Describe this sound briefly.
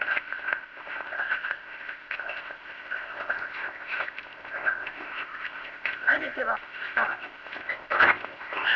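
Crunching and rustling of dry fallen leaves on a forest path.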